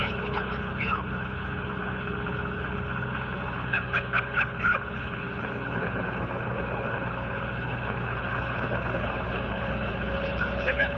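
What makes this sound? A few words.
skid steer loader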